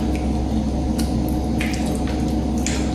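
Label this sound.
hand mixing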